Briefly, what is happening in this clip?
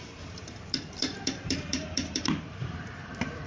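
Wire-mesh skimmer clinking against a steel wok as fried besan strands are lifted out of the oil.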